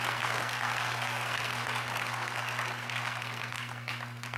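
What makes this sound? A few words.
applause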